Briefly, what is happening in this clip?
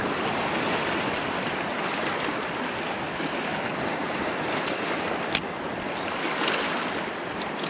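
Surf washing and breaking over a shallow coral reef edge.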